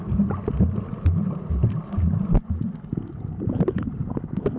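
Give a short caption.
Muffled water noise on an underwater camera's microphone: a dense, low rumble and sloshing of water moving over the camera.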